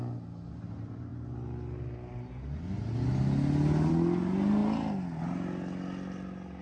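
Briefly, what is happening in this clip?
Modified cars leaving one after another, engines revving up and dropping in pitch as they drive past.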